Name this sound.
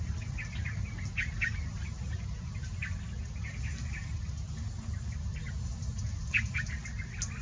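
birds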